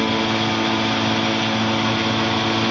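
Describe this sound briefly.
Challenger II light aircraft's engine and propeller droning steadily in flight, heard from the cockpit.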